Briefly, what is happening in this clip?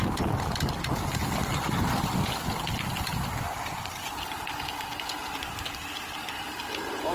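Bicycle riding along a tarmac path: steady rolling noise from the tyres on asphalt, with frequent small clicks and rattles from the bike.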